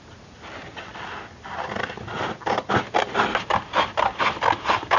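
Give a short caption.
Paper rustling and being handled.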